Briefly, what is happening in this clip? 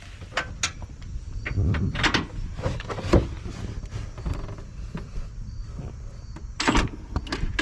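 Metal clinks and knocks of a socket and extension being worked onto the front body-mount nut.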